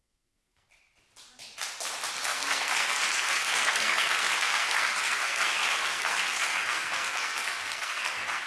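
Audience applause in a concert hall: after about a second of near quiet, clapping breaks out, swells quickly into a full, steady ovation and begins to thin near the end.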